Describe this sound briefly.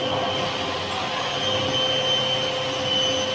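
Shop dust-extraction vacuum running through its hose, a steady motor hum with a high, slightly wavering whistle over it.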